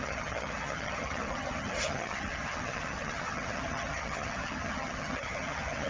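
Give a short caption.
Steady background noise with a low hum beneath it.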